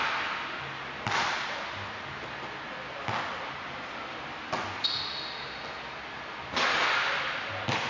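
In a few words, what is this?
basketball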